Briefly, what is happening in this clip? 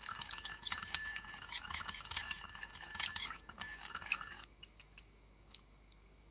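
Metal spoon stirring sugar into lemon juice in a ceramic bowl, scraping and clinking rapidly against the bowl.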